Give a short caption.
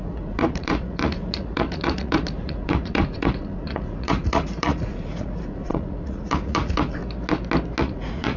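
Quick, sharp tap-test knocks, mostly in groups of two or three, on a cured fiberglass overhead repair filled with teak core and thickened epoxy, checking for voids. The taps sound alike, the sign of a good bond in the fill.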